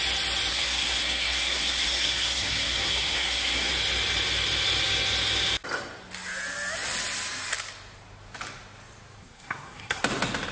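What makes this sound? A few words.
power tools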